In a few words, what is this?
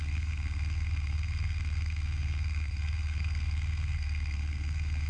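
go-kart engine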